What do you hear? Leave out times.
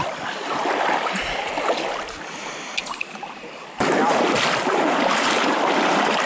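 Shallow stream water rushing and rippling over riffles.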